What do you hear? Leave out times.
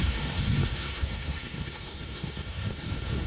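Chopped onion sizzling in hot oil in a stainless-steel pot while a spatula stirs it.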